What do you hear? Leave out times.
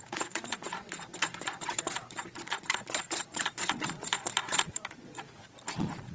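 Small metal hardware clicking and lightly rattling in quick irregular strings as bolts and knobs are fitted and screwed into the rocker box of an Orion XX14g Dobsonian telescope mount.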